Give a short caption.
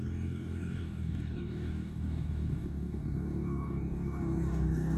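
2002 Honda XR100R dirt bike's single-cylinder four-stroke engine running at steady revs in third gear as the bike is ridden around.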